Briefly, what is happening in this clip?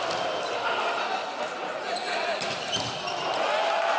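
Volleyball arena crowd voices with a few sharp thumps of the ball being struck during a rally.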